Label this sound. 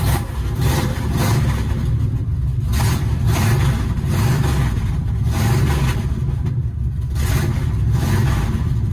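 car engine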